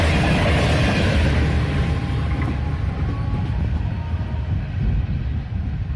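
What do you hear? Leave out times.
Passenger train coaches running past at speed.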